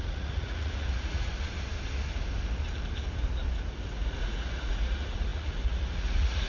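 Wind buffeting the camera's microphone: a steady low rumble under a faint, even hiss.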